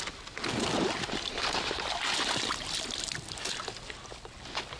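Footsteps at a river's edge: dry grass and twigs crackle irregularly underfoot, and water sloshes.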